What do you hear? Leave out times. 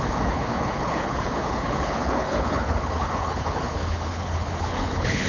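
Road traffic passing on a wet, flooded dual carriageway: a steady hiss of tyres on wet tarmac and water over a low engine rumble.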